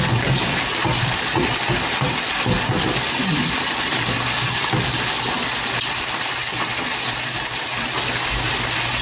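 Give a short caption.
Ilocos longganisa sausages sizzling in a non-stick frying pan, the boiling water already cooked off so they fry in their own fat. Scattered clicks of metal tongs and a knife against the pan come through as the sausages are cut in the pan.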